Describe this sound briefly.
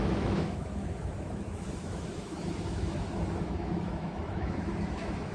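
Belt conveyor of an automatic weighing machine running.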